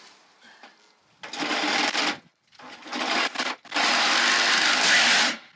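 Milwaukee cordless drill running in three bursts, the last and longest about a second and a half.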